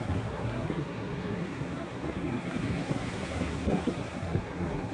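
Wind buffeting the microphone over choppy harbour water, with a steady boat engine hum underneath.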